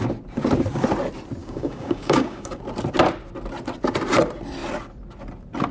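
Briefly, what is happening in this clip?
A cardboard mailing box being opened and rummaged through: irregular rustling, crinkling and tearing of cardboard and paper, with sharp clicks and knocks.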